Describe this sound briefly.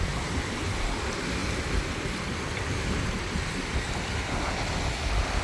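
Wind and surf noise on an open beach.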